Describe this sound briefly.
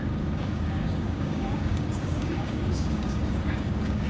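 Scania OmniCity single-deck bus's diesel engine idling, heard from inside the passenger cabin.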